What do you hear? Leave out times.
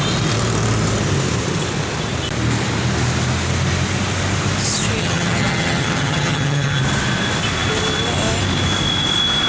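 Street traffic heard from above: the engines of jeepneys, cars and motorcycles run as a continuous low hum.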